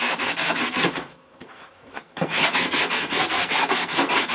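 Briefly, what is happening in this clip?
Hand block sanding of cured EverCoat body filler on a model airplane's fuselage, sandpaper rubbed back and forth in fast, even strokes to bring a built-up ridge back down.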